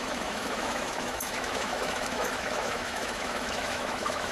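Steady trickle of running water flowing into a garden koi pond.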